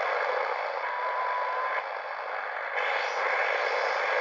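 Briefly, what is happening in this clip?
Analog radio receiver hissing with static between stations as the dial is turned. The hiss drops and returns several times, with brief faint whistles along the way.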